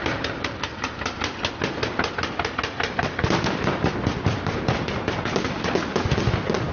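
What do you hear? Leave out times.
Castillo fireworks display going off.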